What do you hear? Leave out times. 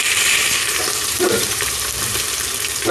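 Sliced onions sizzling in hot oil in an aluminium pressure cooker as they are fried toward brown. A metal spoon stirs them, scraping and clicking against the pot now and then.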